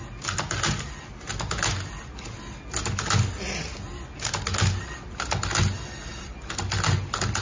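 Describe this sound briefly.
LEGO Mindstorms Robot Inventor cube-solving robot working a Rubik's Cube.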